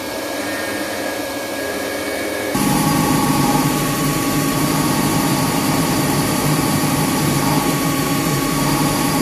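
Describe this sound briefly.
Hurco 5-axis CNC milling machine cutting a small metal block with an end mill: a steady high spindle whine with sharp ticks and clicks from the cutter, broken by several abrupt cuts and gaps.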